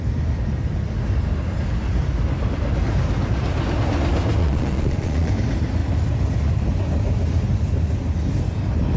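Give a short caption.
Double-stack intermodal well cars rolling past on steel wheels: a loud, steady rumble of wheels on rail that holds without a break.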